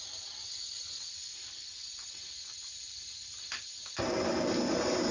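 Camping-gas blowtorch hissing as gas flows from the opened valve. About three and a half seconds in come two sharp clicks of ignition, and the flame lights, turning the hiss into a louder, fuller steady burning sound.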